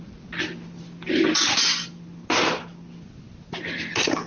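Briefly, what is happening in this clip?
Handling noises from plugging a laptop charger in: several rustles and scrapes.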